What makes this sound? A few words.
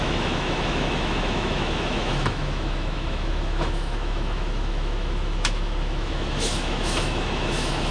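truck engine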